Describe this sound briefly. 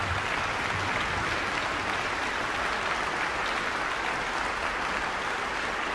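Concert audience applauding: a brief lull.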